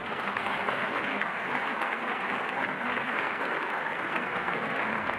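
Theatre audience applauding, an even, unbroken round of clapping at a steady level.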